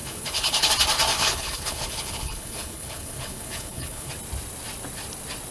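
Paintbrush bristles scrubbing rapidly back and forth over a painted board as acrylic is feathered into the sky, a dry scratchy rustle. It starts about half a second in, lasts about a second and a half, then fades to faint strokes.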